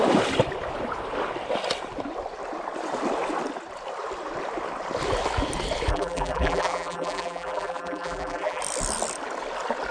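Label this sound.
stream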